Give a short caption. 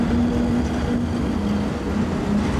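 Electric trains running on the rails.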